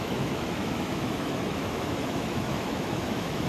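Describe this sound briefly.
Steady rushing of a river in flash flood: fast, turbulent, muddy floodwater churning in standing waves.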